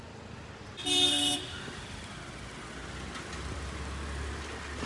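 City street traffic from a moving two-wheeler: a vehicle horn toots once, briefly, about half a second in, over a steady low rumble of engines and road noise that grows louder near the end.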